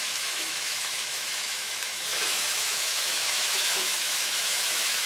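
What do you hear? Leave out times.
Chicken, onion, tomato and spice masala sizzling in oil in a nonstick pan while being stirred and scraped with a spatula at the bhuna (frying-down) stage; the sizzle slowly softens, with a few sharp taps of the spatula against the pan.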